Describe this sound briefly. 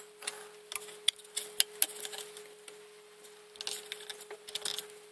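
Small light clicks and ticks of fingers handling tiny lights with wire leads against a plastic model hull, scattered and irregular, over a faint steady tone.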